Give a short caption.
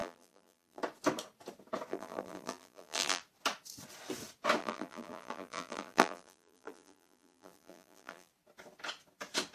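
Screws being taken out of a CRT television's plastic rear casing with a screwdriver, with scattered clicks and taps of the tool, screws and plastic.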